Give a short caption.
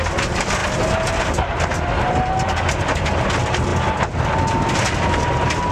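Mitsubishi Lancer Evolution rally car at speed on a gravel forest stage, heard from inside the cabin. Its turbocharged four-cylinder engine climbs slowly in pitch on three long pulls, over a steady roar of tyres on loose gravel and a constant rattle of stones pinging against the underbody and wheel arches.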